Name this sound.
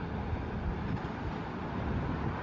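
fire engine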